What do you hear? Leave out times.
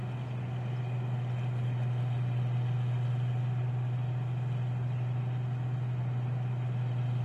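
Tracked combine rice harvester running as it cuts through the standing rice, its engine and threshing machinery making a steady low drone that holds even throughout.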